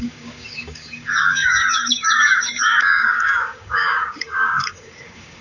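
Crow cawing: a run of about five harsh calls in a row, each under half a second.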